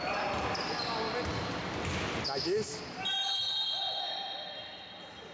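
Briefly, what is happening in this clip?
Basketball bouncing on a wooden indoor court floor, with players' voices echoing in a large hall.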